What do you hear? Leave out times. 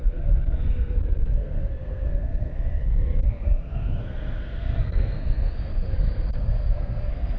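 Cessna Citation 501's twin Pratt & Whitney JT15D turbofan engines whining steadily.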